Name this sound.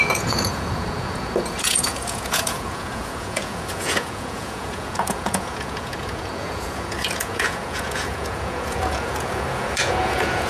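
clinking objects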